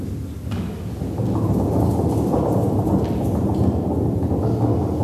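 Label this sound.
rumble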